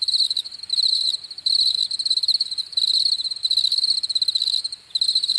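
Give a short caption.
European field crickets (Gryllus campestris) chirping in a steady, rapidly pulsing high-pitched chorus.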